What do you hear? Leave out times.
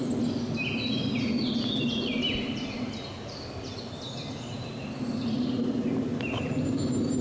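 Woodland songbirds singing, several birds chirping and trilling at once over a steady low background hum.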